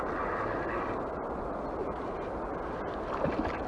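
Steady rushing noise of a flowing river, with a few faint clicks about three and a half seconds in.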